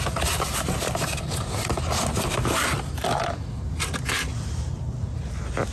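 A cardboard oil-filter box being opened and handled, its flaps scraping and rustling as the pleated paper filter cartridge is slid out, with handling clicks. The scraping fades about three and a half seconds in, leaving a few isolated taps.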